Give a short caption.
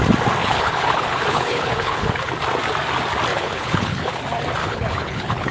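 Pond water splashing and trickling as a net of fish is hauled out.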